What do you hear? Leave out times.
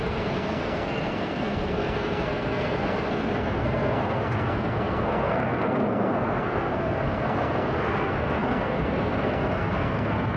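Boeing 777-200ER twin-engine jet airliner landing.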